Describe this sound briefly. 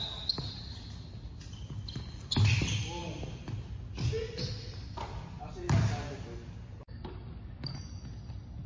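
A basketball bouncing on a hardwood gym floor, with irregular sharp bounces that ring in a large indoor hall.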